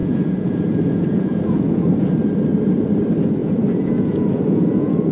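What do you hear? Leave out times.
Boeing 737 jet engines and landing rollout heard from inside the cabin, a heavy roar as the airliner decelerates on the runway.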